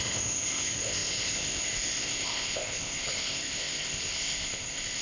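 Harmonic balancer puller bolts being threaded by hand into a small-block Chevy balancer: a sharp metal click at the start and two faint clicks a little after halfway, over a steady hiss.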